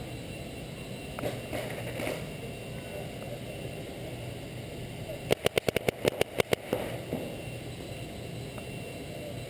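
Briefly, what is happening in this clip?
Paintball marker firing rapid strings of shots.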